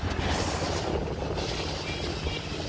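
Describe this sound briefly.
Pressure washer running with a steady hum while its water jet hisses against a truck's body and wheels.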